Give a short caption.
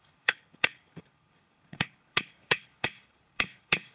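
A machete blade striking the top of a wooden stake about eighteen times, driving it into the earth: two knocks, a short pause.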